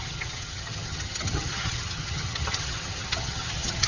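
Tempe strips, shallots and garlic sizzling in oil in a nonstick wok while a spatula stirs them, with a few light taps and scrapes of the spatula against the pan.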